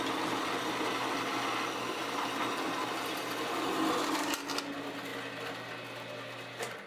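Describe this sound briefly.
Bandsaw converted for metal cutting, running and cutting through aluminum angle stock: a steady motor hum under the sound of the blade cutting.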